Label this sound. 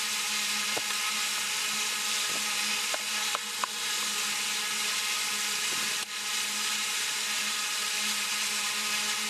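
motor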